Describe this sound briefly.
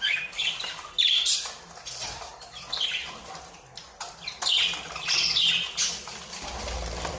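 Several budgerigars chattering and squawking in rapid, overlapping short calls, with wings fluttering as they are handled in a crowded wire carrier.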